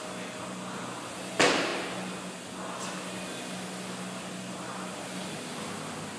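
A single sharp clank, ringing briefly, about one and a half seconds in as a barbell loaded with bumper plates is snatched from the hang and caught overhead. A steady low hum runs underneath.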